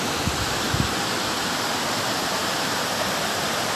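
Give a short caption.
Steady rushing of river water over rocky rapids and small waterfalls.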